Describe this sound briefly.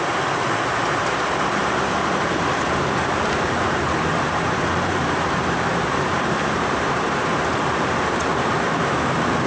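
Car cabin noise while driving.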